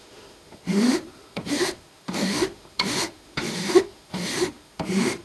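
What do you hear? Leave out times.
Hand file scraping back and forth across a cast aluminium anvil casting held in a vise, dressing off its parting line.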